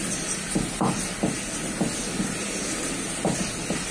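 Marker pen writing on a whiteboard: a few short, faint scratching strokes over a low room hiss, clustered about a second in and again shortly before the end.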